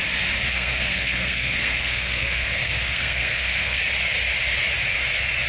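Steady high-pitched din of wildlife, with no single call standing out.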